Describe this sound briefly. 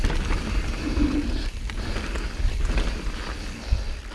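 Transition Patrol carbon mountain bike descending a dirt singletrack at speed: steady tyre rumble over the dirt, with scattered knocks and rattles from the bike over bumps and roots.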